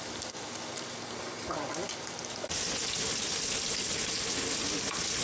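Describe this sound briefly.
Chicken flautas frying in hot oil in a skillet.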